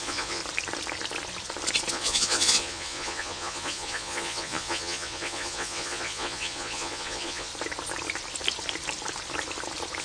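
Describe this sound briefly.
Soup simmering in a pan, a steady bubbling hiss dotted with small crackling pops.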